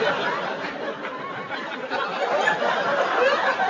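Studio audience laughing, a dense crowd laugh that starts to die down near the end.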